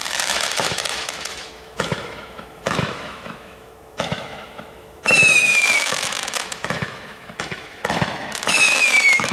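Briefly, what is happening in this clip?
Bright Star 2309 Penetrator 800-shot barrage cake firing rapid volleys: clusters of launch reports and crackling.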